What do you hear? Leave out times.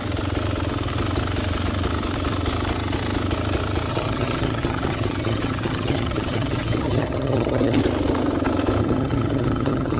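Off-road dirt bike engine running steadily at low revs, with a few brief surges of throttle.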